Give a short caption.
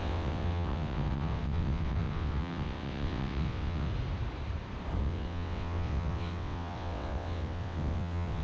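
Surf breaking and washing up the beach around the angler's feet, with wind buffeting the microphone in a heavy low rumble.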